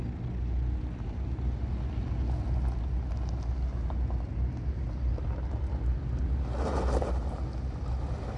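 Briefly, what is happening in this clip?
Wind buffeting the microphone: a steady low rumble.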